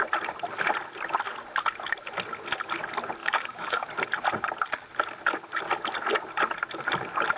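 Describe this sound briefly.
Rushing whitewater of a class II rapid around an open canoe: a steady, dense splashing hiss made up of many small splashes.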